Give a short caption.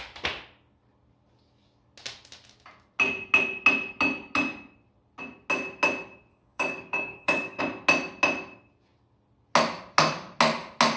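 Hammer striking metal on a tractor engine being stripped down.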